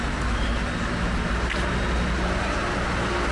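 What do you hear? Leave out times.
Street traffic on a city boulevard: a steady rumble of engines and tyres from passing cars.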